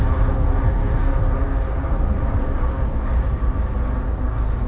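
Steady low rumble with a faint droning hum, the wind and road noise picked up by a camera riding along on a bicycle.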